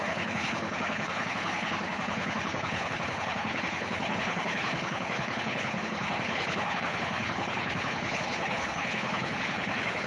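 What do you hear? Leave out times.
Passenger train running at speed, heard from an open window of one of its coaches: a loud, steady rush of wheels on rails and passing air.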